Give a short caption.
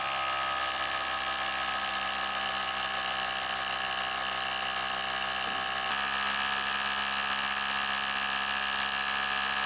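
SDS rotary hammer drilling a full-carbide-head masonry bit into reinforced concrete, lined up on half-inch rebar.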